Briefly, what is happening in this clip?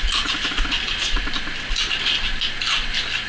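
Dry French Toast Crunch cereal rattling in a bowl as the bowl is handled: a run of irregular light clicks and taps.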